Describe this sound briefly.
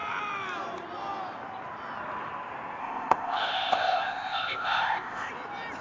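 Players shouting calls across an ultimate frisbee field.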